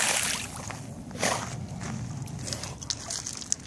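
Water splashing and sloshing as a dog paws at shallow water and dunks its head under. The loudest splash is right at the start, with a shorter one about one and a half seconds in and small drips and trickles between.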